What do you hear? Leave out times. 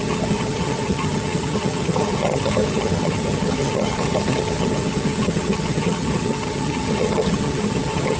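Scattered light clicks and taps, like a computer mouse and keyboard in use, irregular and sometimes in quick runs, over a steady electrical hum with a faint high whine.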